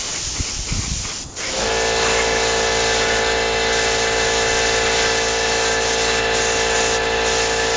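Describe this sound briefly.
Compressed-air paint spray gun hissing as it sprays red paint, the hiss stopping briefly several times as the trigger is released, with gusts of wind buffeting the microphone.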